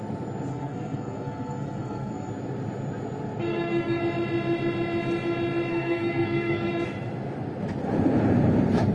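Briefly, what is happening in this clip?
Siemens VAL 208 metro train standing in a tunnel with a steady hum of equipment noise.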